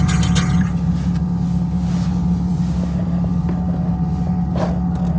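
Steady hum of a car idling, heard from inside the cabin. Clothing rustles near the start, and there is a brief rustle about five seconds in.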